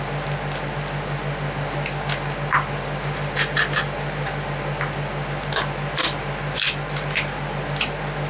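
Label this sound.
clicks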